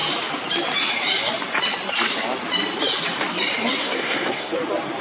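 Short, high-pitched animal chirps repeating several times a second over a steady outdoor hiss.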